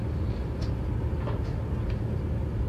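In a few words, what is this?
room tone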